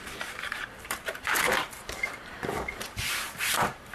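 Soft paper handling noises: short rustles and scrapes as the release paper is peeled off an adhesive foam circle and a small paper banner is moved on the desk, with two brief louder rustles about one and a half seconds in and near the end.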